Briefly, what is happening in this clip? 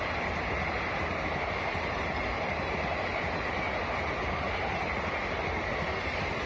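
Indian Railways express train's passenger coaches passing at speed: a steady rumble and roar of wheels on the rails.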